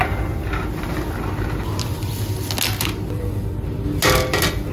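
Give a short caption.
A few sharp clicks and knocks of small objects being handled.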